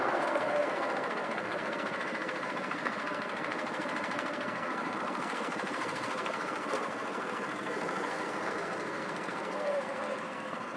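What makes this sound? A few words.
kart engine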